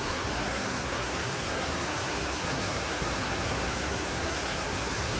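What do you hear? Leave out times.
Torrential rain downpour: a steady, unbroken hiss.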